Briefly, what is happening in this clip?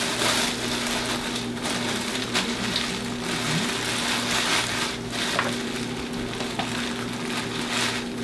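Thin plastic bag crinkling and rustling as it is smoothed and folded by hand, in irregular crackles, over a steady low hum.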